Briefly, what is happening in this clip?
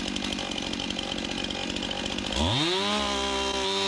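STIHL MS 291 two-stroke chainsaw running.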